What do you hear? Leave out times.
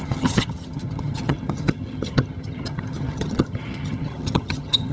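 A basketball being dribbled on an outdoor hard court: about a dozen sharp bounces at an uneven pace.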